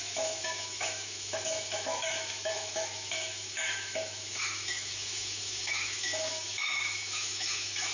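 Hot oil sizzling in a stainless steel kadai as chopped onions are tipped in and fried, with a steel spatula scraping and clinking against the pan in repeated strokes as they are stirred.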